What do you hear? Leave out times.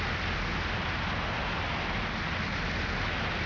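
Cessna 140A's light-aircraft engine and propeller running at a steady speed, a loud unchanging drone with a rushing noise over it. The engine has a newly installed cylinder that is being broken in.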